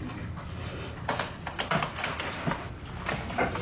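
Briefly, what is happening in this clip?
A disposable aluminium foil pan crinkling and rattling as raw pork rib racks are rubbed and turned over in it. Irregular crackles and handling noises run throughout.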